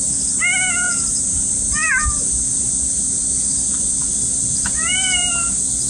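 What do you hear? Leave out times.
Cats meowing.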